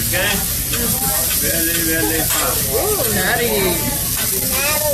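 Food sizzling on a hibachi griddle, with a few sharp clicks and the voices of diners talking in the background.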